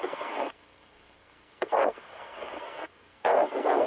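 Shuttle crew radio and intercom channel keying open and shut between calls: stretches of radio hiss alternate with dead gaps, with a sharp click just before two seconds in and a short loud burst of noise about three and a half seconds in.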